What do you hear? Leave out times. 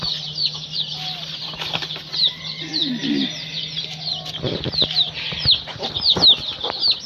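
Chickens in the yard.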